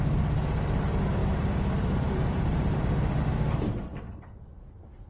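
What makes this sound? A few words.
electric starter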